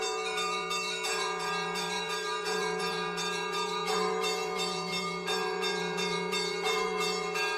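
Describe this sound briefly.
Church bells ringing: a deep bell hums steadily underneath while smaller bells are struck at a regular pace. The peal grows steadily louder.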